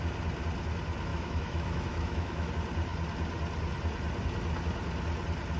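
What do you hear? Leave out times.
Pickup truck's V8 engine idling steadily, a low even hum.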